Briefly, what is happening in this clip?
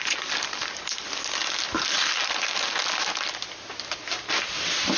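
Clear plastic zip-top bags holding paper templates crinkling as they are handled and moved about on a cutting mat.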